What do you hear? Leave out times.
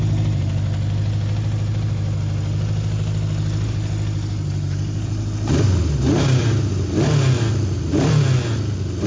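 Honda CB750 Four K6's air-cooled inline four running at a steady idle through its original four-into-four exhaust.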